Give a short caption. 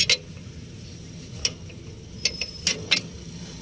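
Metal hand tools clanking and clicking on metal while the alternator and drive belt are adjusted.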